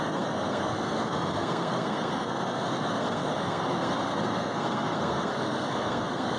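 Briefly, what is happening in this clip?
Muddy floodwater rushing in a swollen river, a steady loud noise of churning water.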